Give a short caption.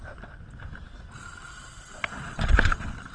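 Continuous noise of a small boat rocking on choppy water, with wind on the microphone, while a fish is fought on a spinning rod.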